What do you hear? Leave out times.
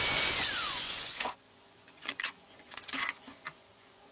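Angle grinder with a grinding disc running against steel held in a bench vice.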